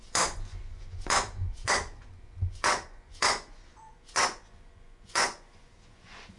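Chiropractic adjusting hammer: a red mallet knocking on a metal instrument held against the spine, delivering percussive spinal adjustments. Eight sharp knocks, roughly in pairs, stopping about five seconds in.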